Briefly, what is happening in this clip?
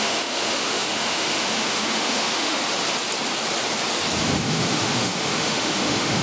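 Torrential rain pouring steadily onto the station roof, tracks and platform, with water streaming off the roof edge.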